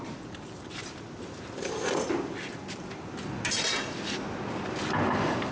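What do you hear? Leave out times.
Metal clanking and scraping as a large steel circular saw blade is handled on a saw blade grinding machine, with about four loud clatters and lighter clinks between them.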